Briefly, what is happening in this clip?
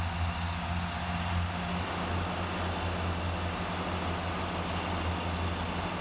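Several John Deere 55-series tractors' six-cylinder diesel engines pulling under load together while ploughing, their slightly different exhaust notes blending into one steady drone.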